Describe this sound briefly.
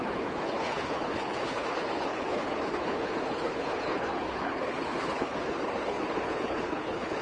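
A steam train approaches with a slowly building rumble.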